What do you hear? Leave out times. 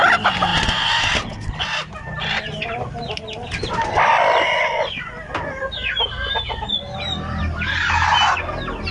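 Chickens clucking and calling over and over, with a rooster crowing among them.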